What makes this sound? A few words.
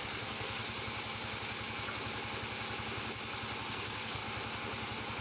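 band saw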